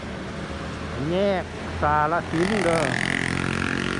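Road traffic passing below, a steady low rumble of car engines and tyres. A louder rushing noise sets in about two and a half seconds in.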